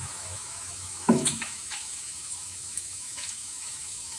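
Diced meat sizzling in hot oil in a frying pan, a steady hiss, while a wooden spatula stirs it and knocks against the pan a couple of times a little after a second in, with lighter taps later.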